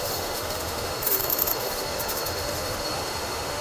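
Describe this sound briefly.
Nail dust collector's fan running with a steady whoosh and a faint hum, which the user calls a bit loud.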